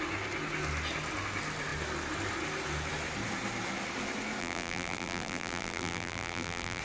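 Model train running along the layout's track, a steady rolling rumble with a low throb that comes and goes about every half second to second.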